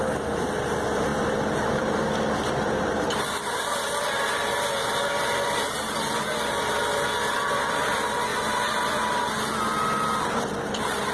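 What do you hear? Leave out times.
Diesel engine of a truck-mounted forestry crane running steadily to drive its hydraulics as the grapple handles logs.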